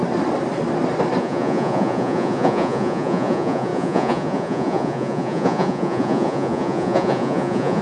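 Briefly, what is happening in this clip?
Yoro Railway electric train running along the track, heard from inside the rear cab: a steady rumble of wheels on rail, with the clack of rail joints passing under the wheels.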